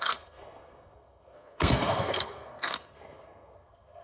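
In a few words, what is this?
shotgun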